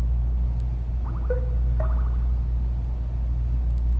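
Steady low hum of room tone, with two faint, short pitched sounds about one and a half and two seconds in.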